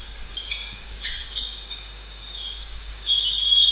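A few faint computer keyboard keystrokes in the first second and a half as a number is typed, then low room hiss.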